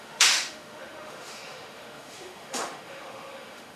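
Two short papery swishes about two seconds apart, the first the louder: sheets of a document being picked up and handled.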